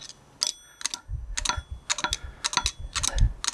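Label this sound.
tool on nut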